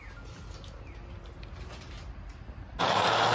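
Electric countertop blender switching on abruptly about two and a half seconds in and running at full speed, chopping red fruit with water into juice: a loud, steady motor whine whose pitch creeps up slightly as it spins up.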